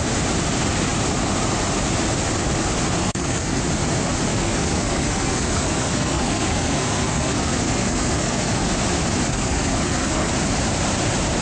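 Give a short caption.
Flood-swollen river rushing in whitewater over a dam, a loud steady rush of water.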